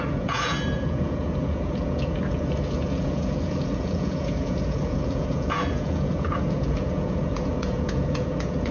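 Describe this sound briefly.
Eggs being cracked against the rim of a frying pan: a few sharp knocks.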